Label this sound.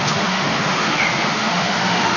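ambience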